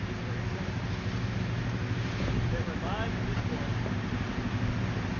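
ATV engine idling steadily, with a brief call from a person's voice about halfway through.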